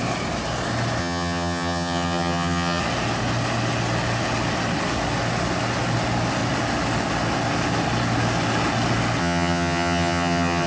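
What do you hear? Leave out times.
Arbos 125 combine harvester's Perkins six-cylinder diesel running steadily under load while it cuts wheat.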